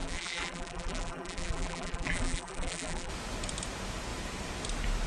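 Steady microphone hiss and low hum in a small room, with a few soft, short computer-mouse clicks between about two and a half and five seconds in.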